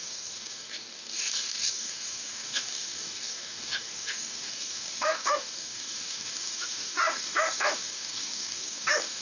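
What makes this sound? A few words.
dog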